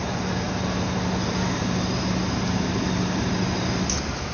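Tugboat engine running steadily, a low drone with a steady hum in it that drops away about four seconds in.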